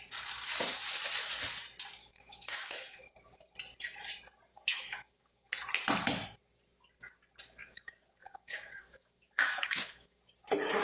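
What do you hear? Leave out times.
Kitchen clatter while cooking.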